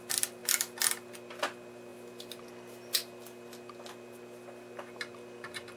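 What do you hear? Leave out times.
Metal slider band of an adjustable wirewound power resistor being worked along its windings by hand.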